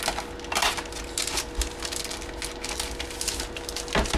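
Paper and plastic packaging rustling and crinkling as a box of slabbed comics is unpacked by hand, with one sharp click about a second in and a louder burst of handling near the end.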